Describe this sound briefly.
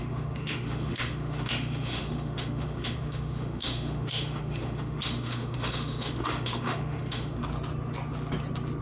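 Close-miked biting and chewing of crunchy fried chicken wings: many short, sharp crackles of the fried breading breaking between bites, over a steady low hum.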